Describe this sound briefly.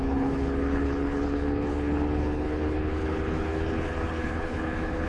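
Honda CBR250RR's parallel-twin engine accelerating hard.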